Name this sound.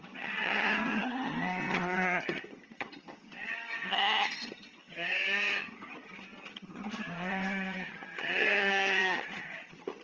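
sheep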